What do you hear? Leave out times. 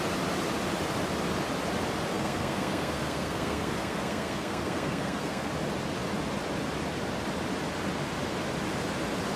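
Ocean surf breaking.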